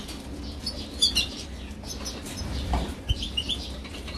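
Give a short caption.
Canaries and other small songbirds bathing in a shallow water tray, their wings fluttering and splashing the water, with many short high chirps throughout over a faint low hum.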